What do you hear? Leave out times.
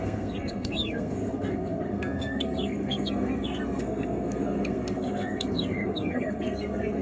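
Caged budgerigar and cockatiels chirping in many short, rapid notes over the steady rumble of a moving train coach.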